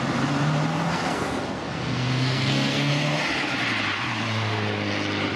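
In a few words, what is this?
car engine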